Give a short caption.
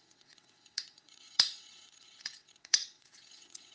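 Excess solder being cleaned off a gold bullet connector by hand: scattered sharp clicks and taps of the connector and small tools.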